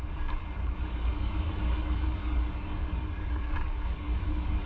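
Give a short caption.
Motorcycle on the move: a steady engine hum over a heavy low rumble.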